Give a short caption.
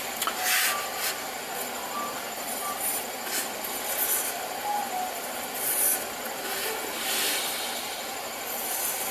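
Pencil drawing on paper: short soft scratching strokes at irregular intervals over a steady background hiss.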